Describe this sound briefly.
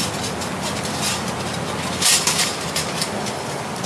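Scattered clicks and knocks of small hard objects being handled.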